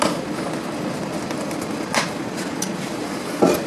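Three sharp clicks as a Phillips screwdriver and small screws touch a unibody MacBook Pro's aluminium case while the case screws go back in. The last click is duller than the other two. A faint steady hum runs underneath.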